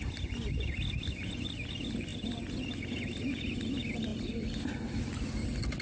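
Spinning reel being cranked to bring in a small hooked fish, with a light, high chattering whir that stops about four seconds in. Wind rumbles on the microphone.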